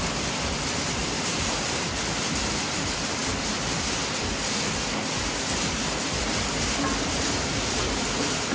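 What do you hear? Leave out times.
Steady, even hiss of background noise that does not change.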